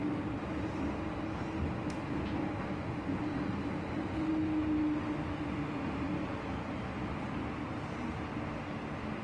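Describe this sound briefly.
MTR M-Train electric multiple unit running, heard from inside the car by the door: a steady rumble of wheels on rail with a steady hum, as the train comes out of the tunnel alongside a station platform.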